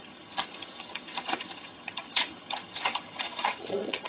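Stiff clear plastic packaging crackling and clicking in irregular snaps as an action figure is worked free of it by hand. The sharpest snaps come about halfway through and near the end.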